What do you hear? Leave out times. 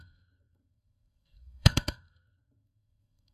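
An M16-type rifle firing on full auto.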